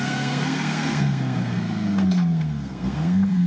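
Suzuki Vitara off-road 4x4 engine revving as it drives through snow and mud, the pitch rising and falling several times. A rushing noise rides over it for about a second and a half near the start.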